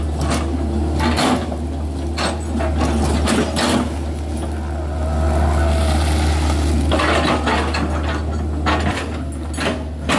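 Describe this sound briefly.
Hitachi crawler excavator's diesel engine running steadily under load while its bucket chops into a felled oil palm trunk, with many sharp, irregular knocks and cracks as the bucket edge bites and splits the fibrous wood.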